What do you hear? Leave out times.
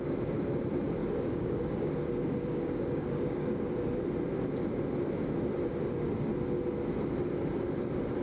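Steady drone of an Airbus A320 idling on the ground, heard from inside the passenger cabin, with a constant low hum.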